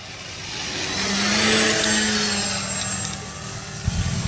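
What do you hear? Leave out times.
Electric motor and propeller of a Parkzone T-28 Trojan RC model plane flying low passes.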